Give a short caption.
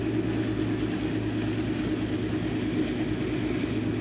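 Motorboat engine running steadily, a low even drone that does not change.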